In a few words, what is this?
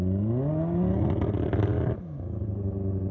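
motorcycle engine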